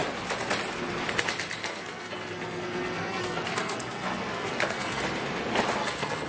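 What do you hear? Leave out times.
Scania K280UB bus heard from inside while under way: its 9.3-litre five-cylinder diesel runs steadily, with frequent sharp rattles and clicks throughout.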